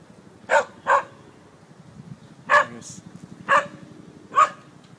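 A dog barking five times: two quick barks near the start, then three single barks about a second apart.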